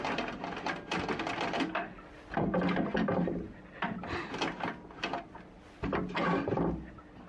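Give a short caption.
The handwheel of a Güde GADH 200 planer-thicknesser being cranked fast, its threaded spindle winding the thicknessing table up with a steady, fast mechanical clatter.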